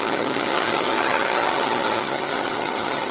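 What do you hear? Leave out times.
Surface grinder running with a steady whir, its spinning wheel being fed down to just barely touch the top of a magnetic chuck.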